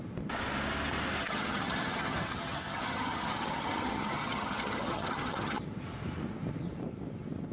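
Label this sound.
car engine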